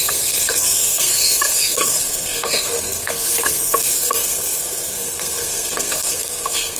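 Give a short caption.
Diced garlic, onion and ginger sizzling in hot oil in a nonstick pot as they are sautéed, a steady high hiss. A spatula stirs them, making scattered light scrapes and taps on the pan bottom.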